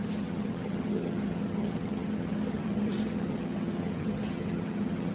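A steady low machine hum at one fixed pitch, with a faint tick or two.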